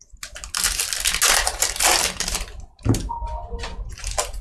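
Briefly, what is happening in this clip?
Foil trading-card pack wrappers crinkling and baseball cards being handled, in a few bursts of rustling with small clicks in between.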